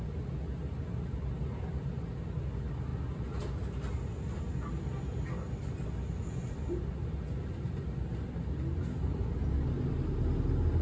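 Tokyu Bus city bus running: a steady low engine and road rumble that swells louder from about nine seconds in, with a few faint clicks around the middle.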